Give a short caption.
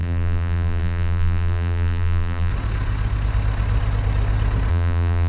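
Light aircraft's piston engine and propeller (Inpaer Conquest 180) running at low taxi power.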